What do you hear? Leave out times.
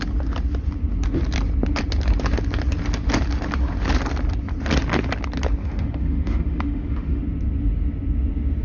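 Paper bag and greaseproof paper wrapping crinkling and rustling as a wrapped focaccia is handled and unwrapped.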